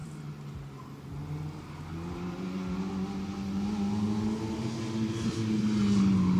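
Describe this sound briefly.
Fiat Cinquecento rally car driven hard round a tight tarmac course: the engine revs up and down again and again through gear changes and braking, with tyres squealing.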